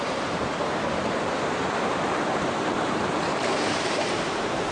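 Steady rush of wind and sea waves on open water, heard aboard a sailing boat under way.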